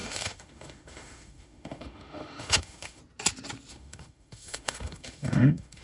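Pokémon trading cards being handled and gathered up on a desk: soft sliding and scraping with a few sharp clicks scattered through.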